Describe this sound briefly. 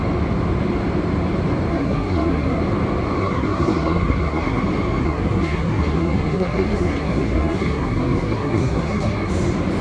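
Metro train running, heard from inside the passenger car.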